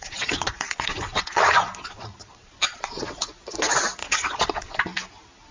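American Bully dog snuffling and chewing at a treat offered by hand: irregular sharp clicks mixed with short noisy breaths, growing quieter near the end.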